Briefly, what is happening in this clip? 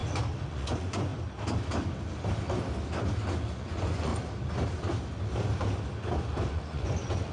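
Train running across a steel truss bridge, heard from an open carriage window: a steady low rumble with a dense, irregular clatter of wheels and carriages on the rails.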